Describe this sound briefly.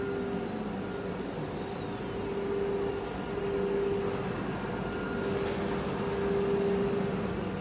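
CNC router's 9 kW air-cooled spindle running with a steady tone as it routes a profile into an MDF cabinet door.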